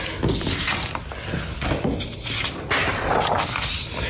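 Sheets of paper rustling and sliding against one another as they are shuffled on a desk, with a few soft taps.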